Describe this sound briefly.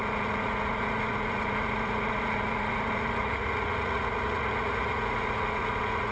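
Ultralight trike's engine and propeller running at a steady cruise setting, a constant, even-pitched drone, with wind noise underneath.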